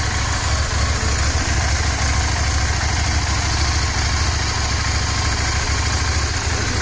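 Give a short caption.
CFMOTO 800MT's 799cc parallel-twin engine idling steadily, a constant low hum with no revving.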